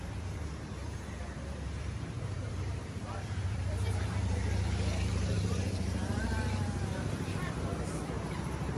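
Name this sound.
traffic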